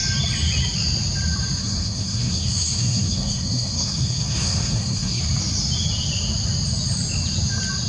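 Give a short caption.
Insect chorus droning steadily at two high pitches over a low background rumble.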